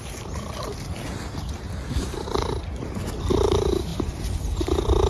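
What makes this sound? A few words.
cat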